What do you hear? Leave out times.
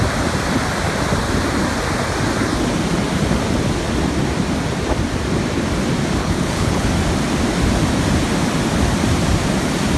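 Steady roar of floodwater rushing over a dam spillway and down a swollen river.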